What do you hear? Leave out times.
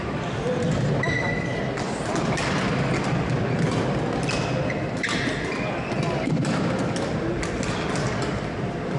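Badminton rackets striking shuttlecocks: scattered sharp pops.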